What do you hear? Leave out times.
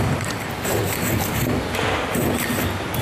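Metal spatula scraping dried sodium chloride crystals off the inside of a porcelain evaporating basin: a run of short, irregular scratching strokes of metal on glazed porcelain.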